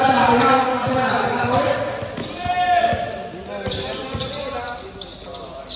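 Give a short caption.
Basketball game: a ball bouncing on a concrete court, with players' and spectators' voices calling out almost without a break.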